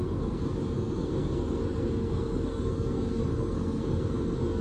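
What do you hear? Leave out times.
Loud, steady helicopter engine and rotor noise.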